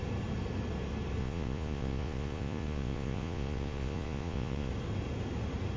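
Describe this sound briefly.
Steady, loud, deep engine and airflow noise heard from inside an aircraft cabin in flight.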